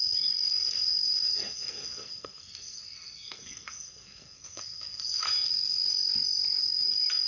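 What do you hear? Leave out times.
Insects singing.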